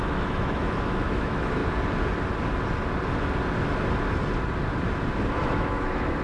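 Peugeot Kisbee scooter running flat out at about 75 km/h: a steady engine drone under heavy wind rumble on the microphone.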